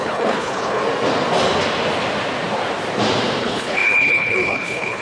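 Ice-rink game noise: blades scraping the ice with players' and spectators' voices mixed in, and a few short hissing strokes. About three and a half seconds in, a steady high whistle starts and holds for about two seconds.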